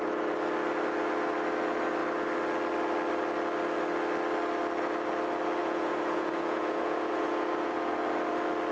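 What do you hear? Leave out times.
Engine of a small aircraft running steadily at constant throttle in flight, heard close from on board, with a hiss of rushing air over it.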